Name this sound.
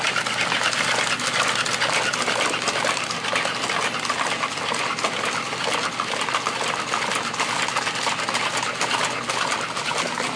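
robot motors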